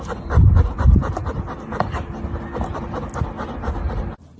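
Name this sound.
dog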